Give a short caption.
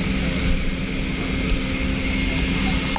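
Steady low drone inside the cabin of a Boeing 757-300 parked at the gate, its air systems running, with a few light clicks as things in the seat-back pocket are handled.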